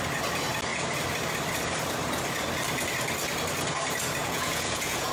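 Wire whisk beating eggs and melted butter in a glass bowl: a steady, rapid rattle of the tines against the glass.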